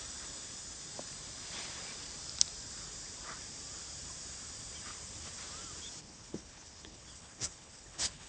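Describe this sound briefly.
Steady high-pitched insect chorus outdoors.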